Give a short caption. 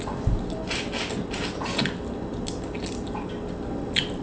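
Sauce-soaked seafood-boil shellfish being cracked and peeled apart by hand.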